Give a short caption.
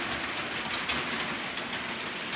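OO gauge model trains running on the layout's track.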